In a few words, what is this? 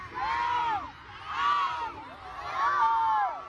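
crowd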